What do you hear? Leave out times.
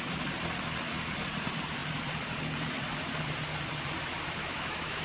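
Portable band sawmill's engine running steadily, with a continuous hiss over it.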